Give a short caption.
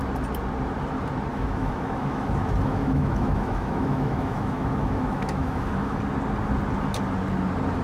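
Steady road and engine rumble heard from inside a car cruising on a multi-lane road.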